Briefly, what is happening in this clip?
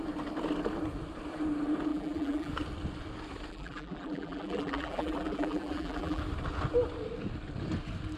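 Giant Stance mountain bike rolling along a dirt trail: tyre noise and small rattles over the ground.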